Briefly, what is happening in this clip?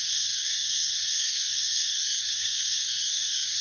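Loud, steady, high-pitched chorus of insects droning without a break.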